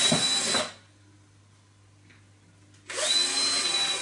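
Cordless drill with a 5 mm wood bit boring through a wooden chessboard, its motor giving a steady high whine. The first run stops about a second in, and after a pause of about two seconds the drill starts on the next hole.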